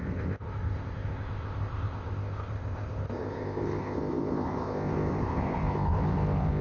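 Heavy lorry's diesel engine running as it drives slowly past close by, getting louder in the second half. The sound changes abruptly twice early on.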